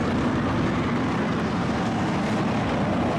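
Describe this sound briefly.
A field of V8 enduro race cars running together on the track, a loud, steady blend of many engines with no single one standing out.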